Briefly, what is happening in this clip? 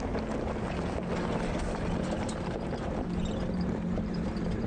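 An off-road SUV driving slowly over rough ground through dry grass: the engine runs low and steady under a constant crackling and crunching from the tyres.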